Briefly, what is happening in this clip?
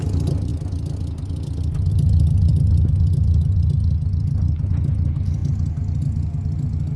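1954 Ford Crestline's engine idling smoothly, a steady low exhaust rumble.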